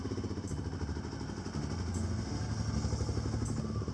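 Kawasaki KLR dual-sport motorcycle's single-cylinder engine running as the bike rides along, with a rapid low pulsing from the firing strokes.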